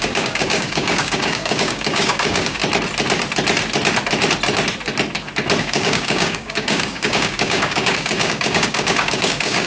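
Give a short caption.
Boxing gym training.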